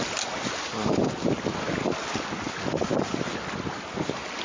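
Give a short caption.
Small waves lapping against the hull of a small boat, with wind on the microphone and irregular sharp knocks scattered throughout.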